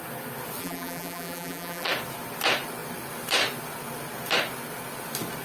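Four sharp, short clicks or taps, unevenly spaced over about two and a half seconds, against a faint room hush.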